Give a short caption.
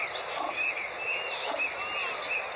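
Peachicks peeping without pause.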